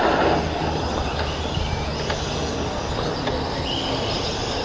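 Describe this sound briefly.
Electric RC touring cars racing on asphalt: a steady wash of small motor and gear whine with tyre noise, with a few faint rising and falling whines as cars speed up and slow down. Faint voices come and go in the background.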